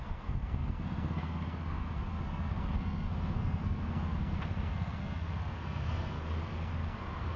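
Class 205 'Thumper' diesel-electric multiple unit approaching, its four-cylinder English Electric diesel engine running with a steady, deep, even beat. The engine note changes about six seconds in.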